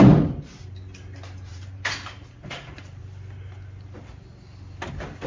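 A pickup's fuel door shut with one loud thump, followed by a steady low hum and scattered knocks and creaks as a man climbs onto the rear tire and bed side of the truck.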